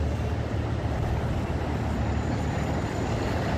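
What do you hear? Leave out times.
Street traffic: a low rumble of passing vehicles that grows steadily louder as a car drives past close by.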